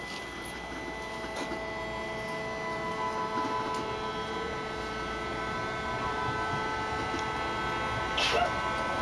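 BART train running through a tunnel, heard from inside the car: a rumble that grows gradually louder, with several steady high whining tones over it. A short knock comes near the end.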